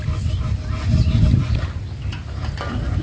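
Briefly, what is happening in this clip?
Water sloshing and splashing as cut hilsa fish pieces are rubbed clean by hand in a steel basin of water.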